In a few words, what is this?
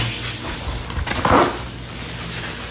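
thump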